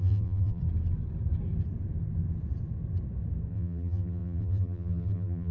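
Steady low rumble of engine and road noise inside a moving car's cabin.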